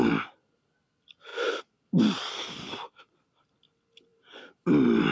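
A man's hard breathing under the strain of a lift: three loud voiced grunting exhales, with shorter breathy breaths between them.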